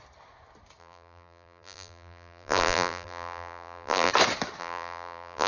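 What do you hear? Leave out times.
Pistol shots fired rapidly, mostly in quick pairs and short strings.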